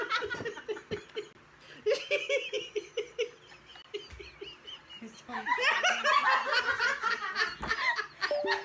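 A man and two women laughing hard together, with a few hand claps. The laughter eases about three and a half seconds in, then swells again and gets louder about five and a half seconds in.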